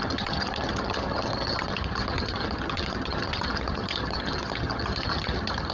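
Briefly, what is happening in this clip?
Rain falling, with many individual drops tapping irregularly and unevenly close by.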